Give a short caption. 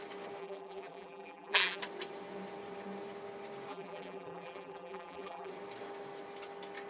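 A steady electrical hum, with metal clicks and knocks as a wooden vase blank is fitted into a lathe's four-jaw chuck and against the tailstock.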